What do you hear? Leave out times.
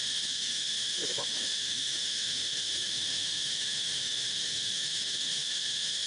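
Steady chorus of insects in the forest, an unbroken high buzz at an even level. A few faint short low calls break in now and then.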